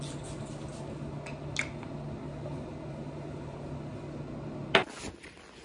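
Steady hum of a running household appliance with a few faint clicks, stopping suddenly with a sharp click about five seconds in.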